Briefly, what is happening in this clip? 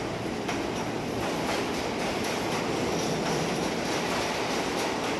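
R46 subway train pulling out of the station and running past, its wheels clicking rhythmically over the rail joints under a steady rumble.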